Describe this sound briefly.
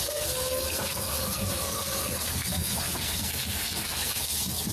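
Garden hose spraying water steadily onto the concrete floor of a pigsty as the pen is washed out.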